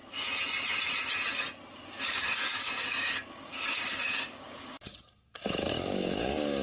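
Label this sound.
chainsaw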